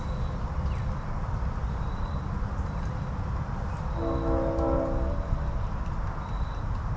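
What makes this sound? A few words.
train horn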